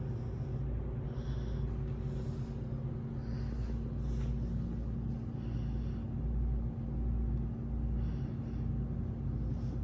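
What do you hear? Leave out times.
Handling noise from a phone carried through empty rooms: a continuous low rumble under a faint steady hum.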